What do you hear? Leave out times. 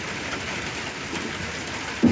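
Steady hiss of rain, with a few short low thumps scattered through it.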